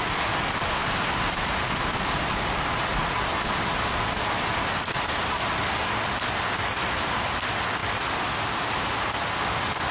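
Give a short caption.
Steady rain falling, an even hiss dotted with scattered sharp ticks of single drops striking.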